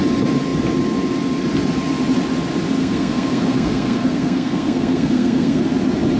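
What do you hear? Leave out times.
Bounce-house blower feeding a ribbon burner forge, running steadily with a constant whine.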